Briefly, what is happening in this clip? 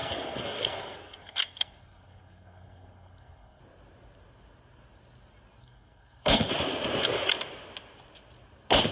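Ruger Gunsite Scout bolt-action rifle in .308 firing nine shots: one alone.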